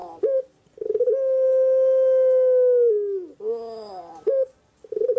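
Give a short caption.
Puter pelung (Barbary dove, Streptopelia risoria) cooing.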